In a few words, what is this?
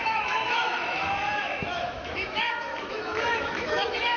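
buzzer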